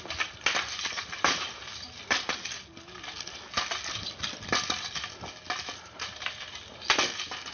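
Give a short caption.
Wooden three-sectional staff swung and twirled in a drill.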